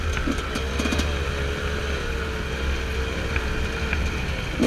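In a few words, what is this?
dirt bike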